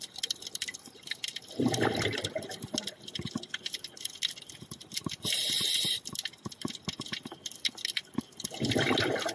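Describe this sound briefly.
Scuba diver breathing through a regulator underwater.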